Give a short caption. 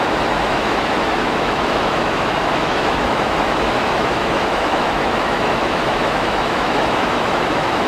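Steady, even rushing noise at a constant level, with no swells or breaks.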